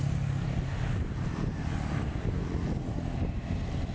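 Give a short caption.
UD Trucks Quester CGE 370 8x4 self-loader truck driving past under load with an excavator on its deck. Its diesel engine is heard approaching.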